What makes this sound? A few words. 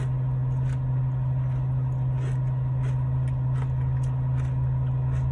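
chewing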